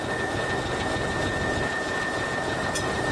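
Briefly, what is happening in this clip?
TEM2 diesel shunting locomotive running along the track.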